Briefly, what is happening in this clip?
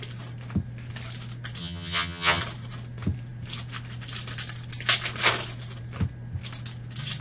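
Foil wrappers of Panini Select basketball card packs being torn open and crinkled by hand.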